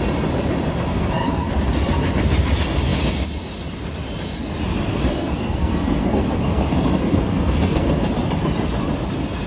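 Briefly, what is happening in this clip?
Freight cars of a passing freight train, tank cars among them, rolling by at speed: a steady rumble of steel wheels on rail with repeated clicks over rail joints and thin high-pitched wheel squeal.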